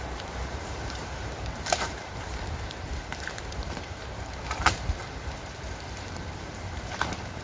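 A few sharp knocks, about two, five and seven seconds in, the middle one the loudest, over a faint steady background: the wooden poles of a rope ladder being raised and stood against a tree trunk.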